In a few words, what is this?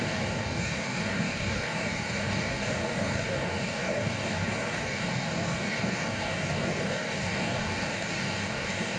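torch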